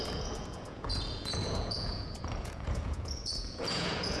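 Basketball game on a hardwood gym court: sneakers squeaking on the floor and the ball bouncing, with a louder stretch of noise near the end as a shot goes up.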